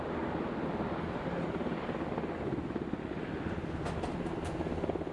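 Navy H-60 Seahawk helicopter hovering low over the sea: a loud, steady, rapid chop of the rotor blades over turbine noise.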